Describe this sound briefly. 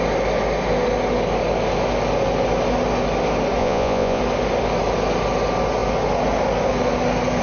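A motor running loudly and steadily at a constant pitch, with no change in speed.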